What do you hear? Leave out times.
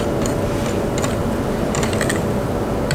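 Wire whisk beating a thin egg mixture in a glass bowl.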